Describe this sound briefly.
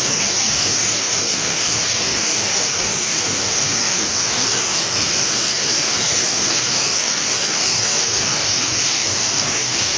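Water pouring over the rim of a reservoir wall and falling onto rocks, a strong, steady rush of falling water close to the microphone.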